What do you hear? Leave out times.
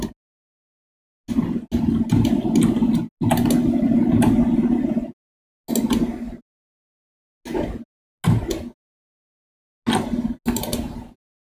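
Computer keyboard keys and mouse clicks in short irregular bursts, with dead silence between the bursts and a low hum under each one.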